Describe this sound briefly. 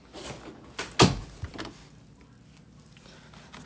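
Handling noise and rustling as the phone is carried about and things in a closet are moved, with scattered knocks.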